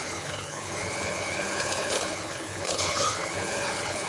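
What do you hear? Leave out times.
Electric hand mixer beating a hard frozen ice cream base in a steel pot. Its motor whine wavers in pitch as the beaters labour through the frozen mass, with occasional sharp knocks.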